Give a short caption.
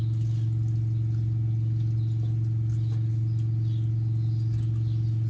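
Camper's electric water pump humming steadily while the kitchen tap runs, with faint splashing of water in the sink.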